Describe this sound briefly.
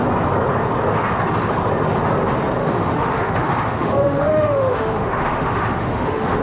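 Mine-train roller coaster running through a tunnel, its cars rumbling and clattering steadily along the track.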